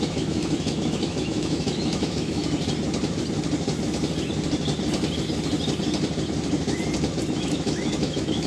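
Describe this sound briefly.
Steady machinery noise with continuous clatter and rattling.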